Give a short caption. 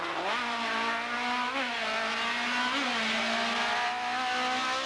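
Small racing hatchbacks' engines revving hard through a cone slalom, the note climbing and dropping again and again as the drivers lift, brake and accelerate.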